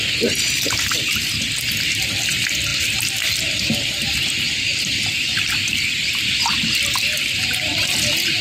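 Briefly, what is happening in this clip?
Shallow muddy water trickling and running steadily over a plastic sheet, with scattered small drips and ticks.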